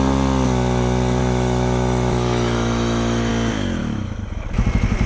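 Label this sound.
motorcycle engine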